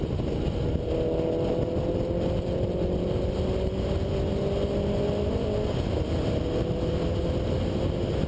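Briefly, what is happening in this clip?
Subaru Impreza 2.5i's flat-four engine running hard, heard from inside the car under heavy road and wind noise.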